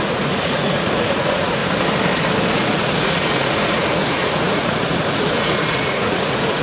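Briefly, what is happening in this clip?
Dozens of Vespa and Lambretta scooters riding past in a pack, their engines running together as a dense, steady din.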